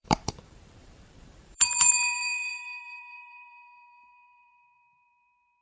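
Two sharp clicks, then a single bright bell strike about two seconds in that rings out and fades over a few seconds.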